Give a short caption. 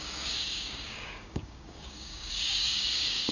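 Hand pump inflating an inflatable paddle board: two long pump strokes, each a hiss of air forced through the hose into the board.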